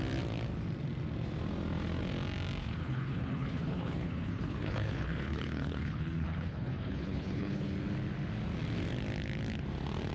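Several racing motorcycles running hard at once through a dirt track corner, their engine notes overlapping and rising and falling in pitch as the riders open and close the throttle.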